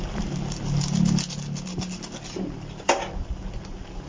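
Pot of chicken, carrots and potatoes simmering in water, a light bubbling patter with fine crackling ticks that thin out after about two and a half seconds. One sharp click comes about three seconds in.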